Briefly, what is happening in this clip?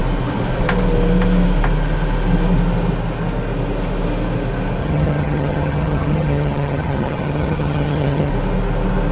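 Manitou telehandler's diesel engine running, heard from inside its cab, its speed rising and falling now and then as the boom works, with occasional clicks and knocks.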